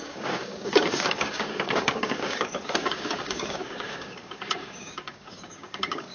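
Gilded metal prayer wheels spun by hand, a run of clicks and rattles as they turn on their spindles. The rattle slowly fades and then cuts off near the end.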